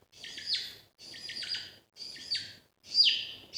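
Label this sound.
chick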